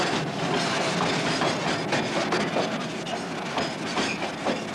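Loaded freight train of tarp-covered wagons rolling past at close range: a steady rumble with the wheels clacking and knocking over the rail joints, and a few faint wheel squeals.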